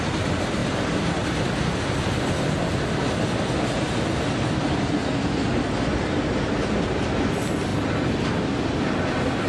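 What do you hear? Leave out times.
Enclosed autorack freight cars of a manifest train rolling past close by: a steady, loud rumble and rattle of steel wheels on the rails.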